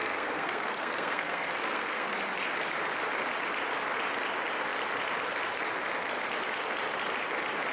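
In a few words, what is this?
applause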